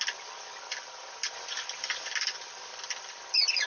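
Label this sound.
frying pan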